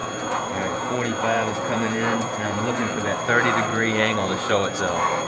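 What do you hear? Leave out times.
Valve seat cutting machine with a single-blade radius cutter cutting a hard exhaust valve seat in a cylinder head: a steady machine whine with the scraping of the blade in the seat, the cutter fed down slowly to let it cut.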